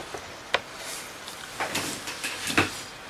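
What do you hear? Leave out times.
Handling noise as a camera is moved: scattered light clicks and knocks with rustling.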